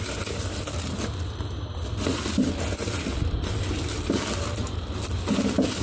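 Clear plastic bags around hardcover comic books crinkling and rustling as the bagged volumes are flipped through and shifted on a shelf.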